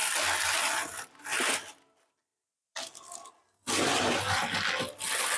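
TV packaging being handled: rustling and scraping in two long stretches, with a short pause in the middle.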